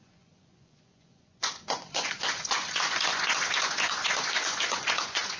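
A small group of people applauding, with individual claps distinct. The clapping starts suddenly about one and a half seconds in and thins slightly near the end.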